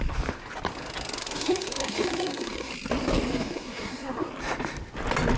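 Mountain bike rolling over a rocky trail section: tyres crunching on dirt and rock and the bike rattling, with sharp knocks about a second in and again near the end.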